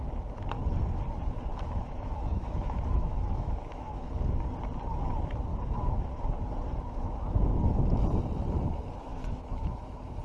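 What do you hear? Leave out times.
Wind rushing over the microphone of a handlebar-mounted camera as a mountain bike rolls along a dirt road, mixed with tyre rumble and a few small rattles.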